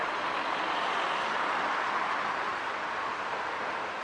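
A car driving slowly past at close range: a steady hiss of engine and tyre noise.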